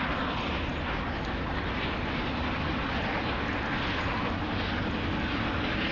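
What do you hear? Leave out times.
A steam locomotive's chime whistle holds a chord of several notes.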